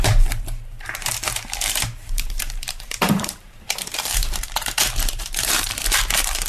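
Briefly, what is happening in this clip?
Hands tearing open a trading-card box and its foil pack wrapper, crinkling and ripping in irregular bursts.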